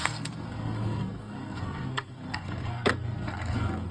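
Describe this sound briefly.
Two Beyblade Burst spinning tops whirring steadily in a plastic stadium.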